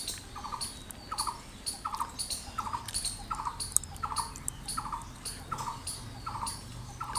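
A bird in the surrounding trees repeating a short, slightly falling call over and over, about once every two-thirds of a second, faint, with higher chirps from other small birds scattered between.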